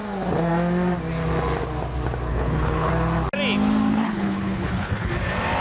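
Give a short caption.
Ford Escort Mk1 rally car's engine revving hard, its pitch repeatedly climbing and dropping with each gear change and lift as it is driven on a gravel stage.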